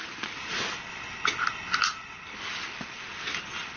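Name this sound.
cable handling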